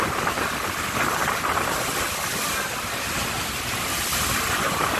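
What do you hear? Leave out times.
Sea water churning and splashing against the steel hull of a jack-up rig under tow, with wind on the microphone.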